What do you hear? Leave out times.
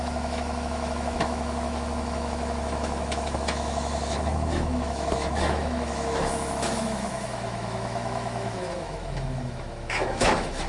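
Garbage truck engine running with its compactor working: the engine speed steps up and down as the packer cycles.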